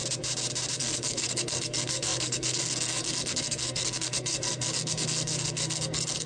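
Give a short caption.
Steady hissing static dotted with frequent crackling clicks over a constant low hum.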